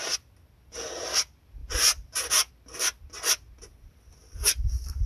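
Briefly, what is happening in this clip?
Oil paint being worked onto a large canvas in quick repeated strokes.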